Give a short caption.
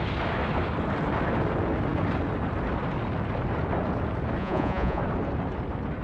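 Soundtrack effects of a giant machine exploding and collapsing: a continuous rumble of blasts and falling debris.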